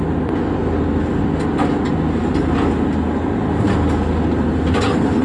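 Rescue boat's engines running steadily, heard inside the wheelhouse, with irregular knocks and splashes as the boat slams through rough seas; the loudest hit comes about five seconds in.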